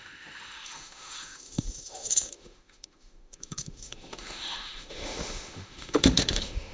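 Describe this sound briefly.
A buzz bait churning across the lake surface as it is reeled in on a baitcasting reel.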